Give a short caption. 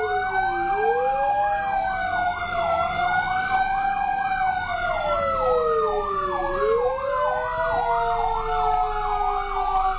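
Fire truck sirens.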